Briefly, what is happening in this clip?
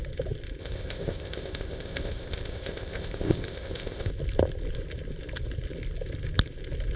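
Underwater sound picked up through an action camera's waterproof housing: a muffled low rumble of moving water with many scattered sharp clicks and knocks.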